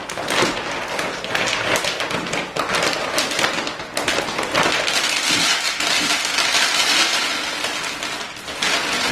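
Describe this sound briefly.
Dry dog kibble pouring from a large bag into a plastic storage bin: a continuous rattling patter of pellets, with the bag crinkling.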